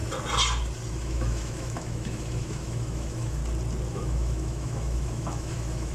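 Wooden spatula stirring and scraping minced meat and potato cubes in a nonstick pot as they fry (bhuna), with a soft sizzle and a louder scrape about half a second in, over a steady low hum.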